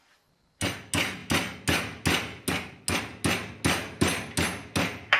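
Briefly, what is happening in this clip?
A hammer tapping metal on a Jubilee hose clip held in a steel bench vise.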